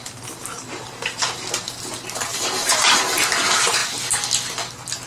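Chewing a crunchy fried taco shell: scattered small crackles and mouth sounds, with one sharper crunch about two and a half seconds in.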